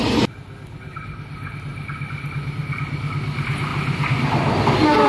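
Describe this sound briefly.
Diesel locomotives hauling trains pass close by in several short clips, with engine rumble and wheels clattering on the rails throughout. Air horns sound several times.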